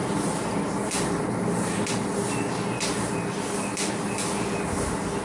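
Marker writing on a whiteboard: a handful of short, sharp taps and strokes, about one a second, over a steady room hum.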